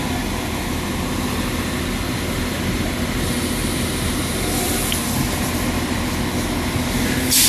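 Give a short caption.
NI Railways Class 4000 diesel multiple unit standing at the platform with its diesel engines idling, a steady drone with a constant low hum.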